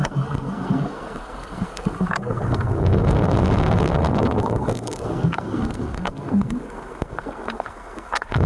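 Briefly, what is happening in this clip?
Scuba diver breathing underwater through a regulator: bubbly gurgling exhalations in long loud stretches, broken by a few short quieter pauses.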